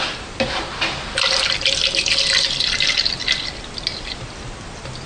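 Household cleaning ammonia poured from a plastic bottle into a plastic cup: a splashing pour that starts a little under one and a half seconds in and fades out about a second before the end. Before it come a couple of short clicks as the bottle's cap is opened.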